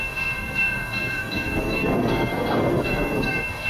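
Horn of an approaching Canadian Pacific freight locomotive sounding one long steady chord, heard from a distance. Under it a bell rings rapidly, about three strikes a second, over a low rumble.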